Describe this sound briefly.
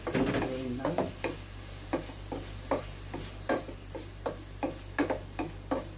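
Sliced sausage tipped from a plate into a hot oiled pan and stirred with a wooden spatula.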